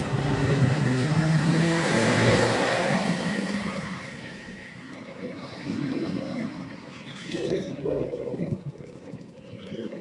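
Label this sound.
vehicle engine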